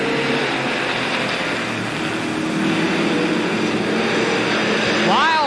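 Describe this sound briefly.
A pack of six sportsman-division stock cars racing around a paved oval.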